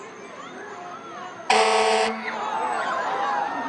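A fire engine's horn gives one short blast, about half a second long, near the middle, over crowd chatter and children's voices.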